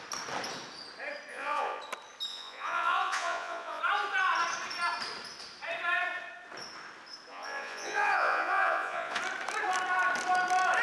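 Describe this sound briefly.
Basketball being dribbled on a sports-hall floor, with repeated sharp bounces, short high sneaker squeaks, and players' voices calling out, all echoing in the hall.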